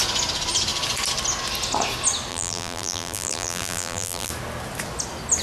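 Small birds chirping in the background, a steady stream of short, high, falling chirps, with a few faint clicks and a soft knock about one and a half seconds in.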